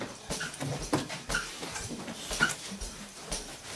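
A couple kissing, with breathy murmurs and short moans and soft low thumps about twice a second.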